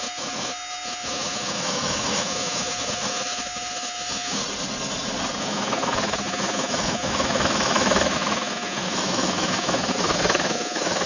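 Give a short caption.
Helicopter turbine engine and rotor running on the ground, heard from inside the cabin: a steady loud rush with a high whine held throughout.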